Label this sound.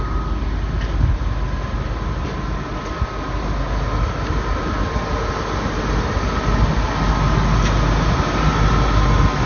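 truck engine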